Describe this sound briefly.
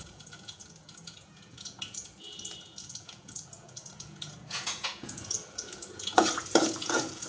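Halved garlic cloves sizzling and crackling in hot oil in an aluminium pot.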